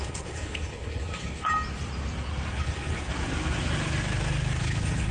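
A low background rumble that swells louder about three and a half seconds in, with a single short clink about one and a half seconds in.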